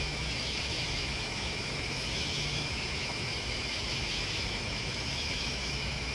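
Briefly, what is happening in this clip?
Night chorus of crickets and other insects: a steady, high-pitched trilling at two pitches that holds unbroken, with a faint low hum coming and going underneath.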